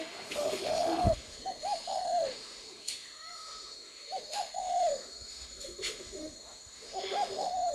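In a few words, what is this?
pigeon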